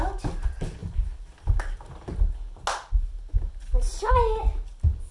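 Repeated thumps of children moving about and handling things on a wooden floor, with short high-pitched calls from a girl just after the start and again near the end.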